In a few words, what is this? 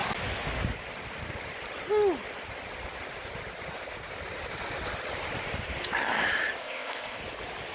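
river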